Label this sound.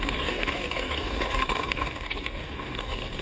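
bicycle tyres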